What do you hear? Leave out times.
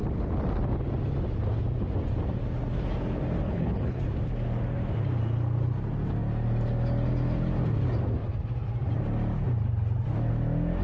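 Polaris RZR side-by-side driving off-road, its engine running continuously with the pitch rising and falling again and again as the revs change.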